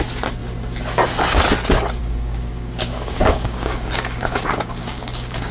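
A paperback picture book being opened and handled: soft rustles and flaps of the cover and pages, heaviest about one and a half seconds in, with a few scattered light taps and rustles afterwards.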